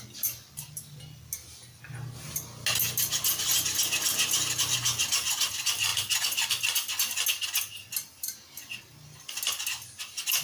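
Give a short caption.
Mozzarella cheese being grated by hand on a flat stainless steel grater.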